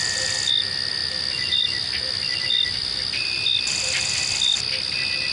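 Night-time insect chorus: a steady high trill with a separate short chirp repeating about once a second, and fainter pulsing chirps beneath.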